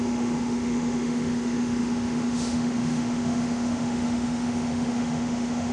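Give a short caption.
Aquarium pump humming steadily, one strong constant tone over a faint hiss, with three faint clicks spread through it.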